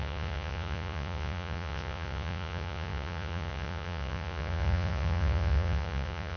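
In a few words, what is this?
car engine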